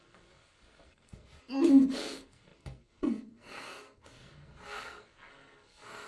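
A person's voice: a loud gasp with a falling pitch about one and a half seconds in, a shorter one about a second later, then three slow, heavy breaths about a second apart.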